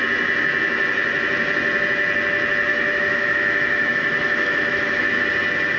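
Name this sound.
milling machine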